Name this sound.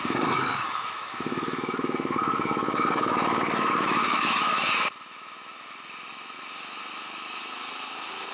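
motorcycle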